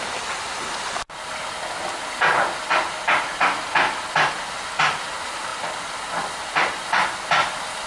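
Footsteps on track ballast, about eleven steps at a walking pace in two runs, over a steady hiss of steam from locomotives standing in steam.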